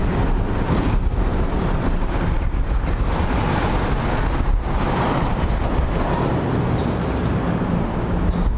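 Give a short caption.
Loud, steady rumbling background noise with no clear single source.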